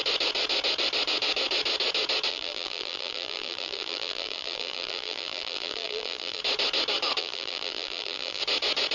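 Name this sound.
static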